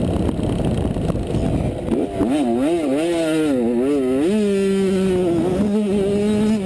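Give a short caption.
Two-stroke 85cc motocross bike engine, heard from the rider's helmet camera, revving up and down again and again as the throttle opens and shuts through the gears, over wind rushing on the microphone.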